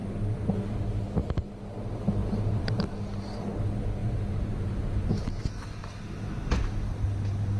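Steady low electrical machine hum, with a few sharp clicks and knocks as a glass-door drinks cooler is opened and a can is taken from its shelf.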